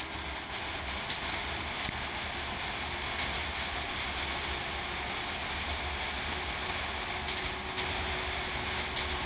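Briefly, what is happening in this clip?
Snowmobile running steadily at trail speed: engine and track noise under a constant rush, with a strong low rumble.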